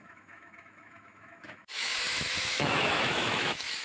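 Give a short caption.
Angle grinder with a thin cutting disc cutting through a metal rod clamped in a vise.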